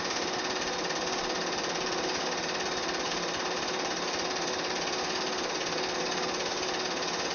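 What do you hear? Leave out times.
Film projector running.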